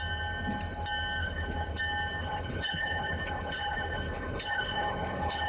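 EMD SD40-2 diesel locomotive with its 16-cylinder two-stroke engine rumbling as it rolls slowly past close by, its bell ringing about once a second.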